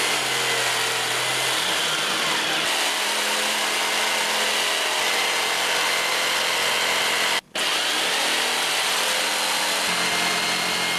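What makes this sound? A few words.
jigsaw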